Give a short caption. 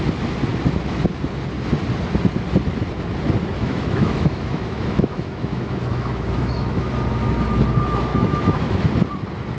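Steady engine and road noise inside a moving vehicle on a highway, with frequent small rattles and knocks from the cabin.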